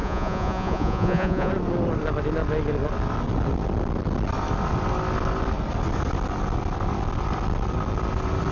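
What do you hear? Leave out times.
Sport motorcycle ridden at speed on an open road: steady engine note under heavy wind rush on the microphone.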